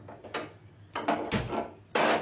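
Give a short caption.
Fresh ginger being crushed by pounding.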